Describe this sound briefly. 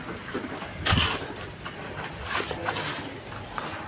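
Bricks knocking and clinking as they are handled and laid for brick soling: a few scattered sharp knocks.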